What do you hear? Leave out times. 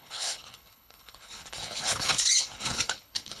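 A cardboard model box being opened and unpacked by hand: flaps pulled open.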